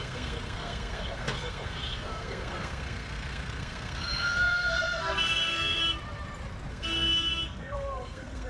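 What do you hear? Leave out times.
Open-air horse-market ambience with a steady low rumble and distant voices.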